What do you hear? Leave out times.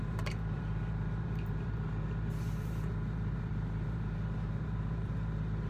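Air hissing through a clip-on chuck into a 19.5-inch truck tire as it is inflated.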